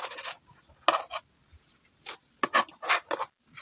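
Knife cutting through the crisp fried pastry crust of a martabak telur on a plastic cutting board: a few short, faint crunches, one at the start, one about a second in, and a quick run of them near three seconds.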